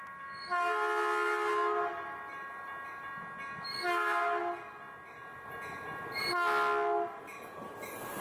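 Commuter train horn sounding three blasts as it approaches a grade crossing: a long one about half a second in, a short one midway, and another near the end. Under it a steady ringing of the crossing warning bell, and at the very end the rush of the bilevel cars starting to pass.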